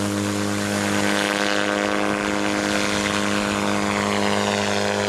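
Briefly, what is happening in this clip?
Bensen gyrocopter's McCulloch two-stroke flat-four engine with custom mufflers, driving the pusher propeller.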